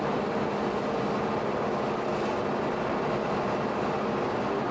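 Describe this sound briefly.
Interior running sound of a Suzuki Every kei van with Auto Gear Shift cruising at highway speed on a wet road: steady tyre and road noise with the low hum of its 660 cc three-cylinder engine and drivetrain.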